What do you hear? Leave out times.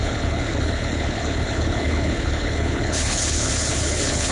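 Bursts of hissing spray from a hand-held detailing tool, switched on and off repeatedly while cleaning a car's interior, over a steady engine hum.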